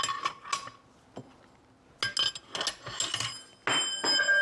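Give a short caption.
Small metal clicks and ticks as a crankshaft installer's threaded rod is screwed onto the crankshaft end.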